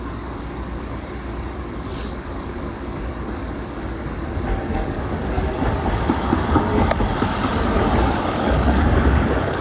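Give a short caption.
Road vehicle noise: a steady low rumble of travel.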